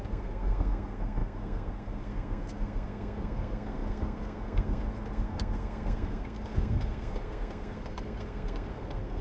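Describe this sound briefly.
Steady road and engine noise inside a moving car at traffic speed: a low rumble under a faint steady hum, with a few faint clicks.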